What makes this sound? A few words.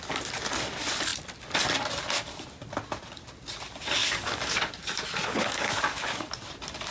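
plastic bag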